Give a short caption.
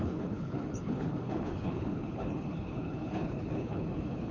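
NYC subway 4 train running through a tunnel: a continuous rumble of wheels on rail with scattered clicks over the track.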